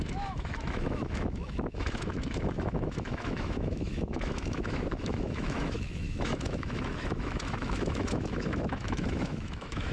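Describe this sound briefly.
Mountain bike descending a dirt trail at speed: steady wind buffeting on the camera microphone, with tyres rolling over dirt and the bike rattling over bumps in many short knocks.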